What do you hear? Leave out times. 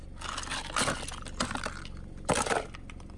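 A car tyre rolling over and crushing crunchy food.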